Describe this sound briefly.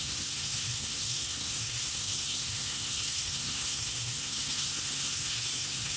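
Pork belly slices (samgyeopsal) sizzling steadily in their rendered fat in a nonstick frying pan.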